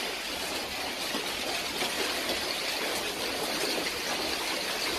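Hailstones and heavy rain pelting into a swimming pool and onto the paving around it: a dense, steady hiss of splashes.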